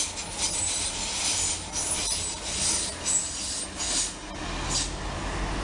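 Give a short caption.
Train running through a station, its wheels squealing against the rails with a rapid, irregular clatter of wheels over rail joints.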